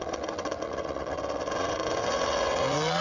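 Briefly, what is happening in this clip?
Snowmobile engine running steadily at low revs.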